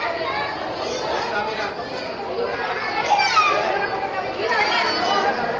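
Crowd chatter: many adults and children talking at once, with no words standing out, and a few high-pitched child voices rising above it about three seconds in.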